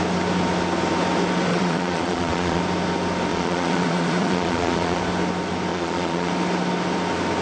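Panasonic microwave oven running: a steady mains-transformer hum under an even fan rush, with a faint steady high tone.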